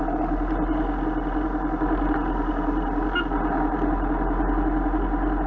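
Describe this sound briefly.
Motorcycle engine running steadily at low speed as the bike rolls slowly, picked up by a handlebar-mounted action camera.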